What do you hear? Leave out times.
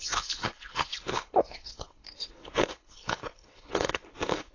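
Close-miked chewing of crushed purple ice: rapid, dense crunching.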